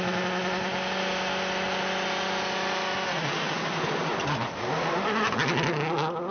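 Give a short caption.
Mitsubishi Lancer rally car's turbocharged four-cylinder engine running at steady held revs while the car is stopped.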